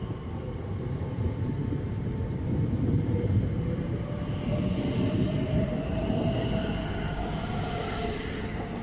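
Class 345 electric train pulling away, its traction motors whining in a rising pitch over the rumble of wheels on the rails, fading near the end as it draws off.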